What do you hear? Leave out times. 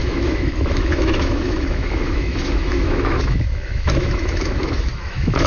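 Mountain bike being ridden along a dirt trail.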